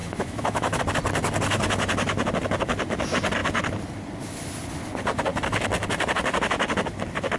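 A coin scratching the coating off a paper lottery scratch-off ticket in rapid back-and-forth rasping strokes. The strokes come in three runs, with brief pauses about four seconds in and again near the end.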